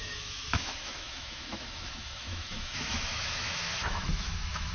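Breakfast sausage sizzling in a frying pan: a steady hiss, with one sharp knock about a second in. The hiss swells louder for about a second around three seconds in.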